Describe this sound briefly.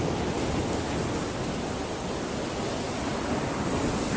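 Strong sea waves breaking and washing over shore rocks: a steady rush of surf.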